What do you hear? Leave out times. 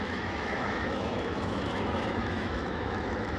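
F-35B jet hovering on its engine and lift fan: a steady, loud jet roar with a wavering whine on top.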